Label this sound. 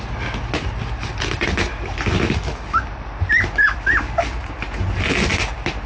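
puppy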